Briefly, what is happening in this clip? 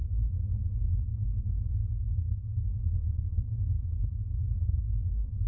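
Steady low rumble of a car driving along a highway, heard from inside the cabin: road and engine noise with a faint hum.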